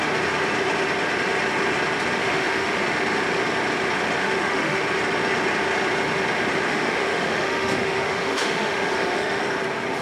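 Clausing Colchester Mascot 1600 engine lathe running under power: a steady mechanical hum with a constant mid-pitched whine. A few light clicks come near the end.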